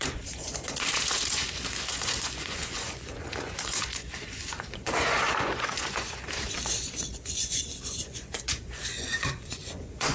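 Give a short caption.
Soft gym chalk blocks crushed by hand in a bowl of chalk powder: irregular sharp crunches and snaps as pieces break.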